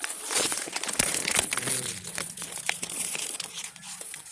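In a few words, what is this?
rustling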